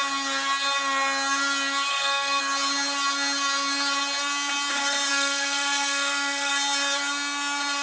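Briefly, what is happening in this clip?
Cordless drill running at one steady speed, sanding the outboard motor's metal skeg to scuff it: a constant motor whine over the scratchy rasp of the abrasive.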